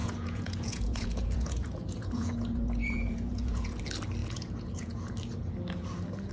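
A Maltese dog chewing and crunching food taken from a hand, with quick, crisp crunching clicks throughout.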